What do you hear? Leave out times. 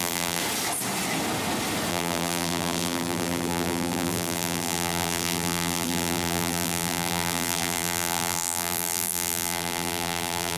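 Vacuum cleaner running, drawing debris out of the aircraft floor structure through a metal wand and hose.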